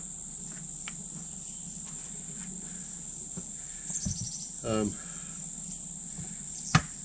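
Insects chirring in a steady, high, even drone. A single sharp knock comes about six and a half seconds in, as the split lock ring is worked onto the truck wheel's rim.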